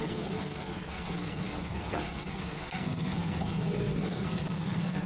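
Masala-coated chicken sizzling steadily in a kadai over a low flame, with a few faint clicks around the middle.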